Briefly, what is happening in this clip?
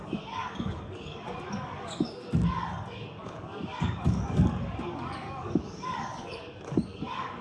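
A basketball dribbled on a hardwood gym floor, giving repeated short thuds, over the voices of players and spectators echoing in a large gym.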